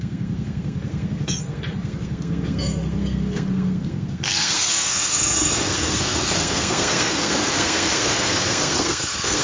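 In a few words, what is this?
angle grinder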